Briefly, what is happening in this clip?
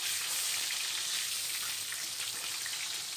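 Yellowfin tuna head and steaks frying in hot oil in a wok: a steady sizzle that swells louder a few times.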